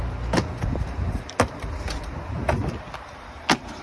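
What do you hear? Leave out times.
Steady low outdoor rumble with scattered sharp taps, like shoes scuffing and stepping on pavement as a parkour athlete moves about.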